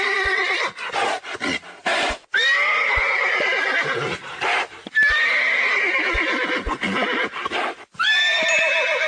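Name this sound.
horse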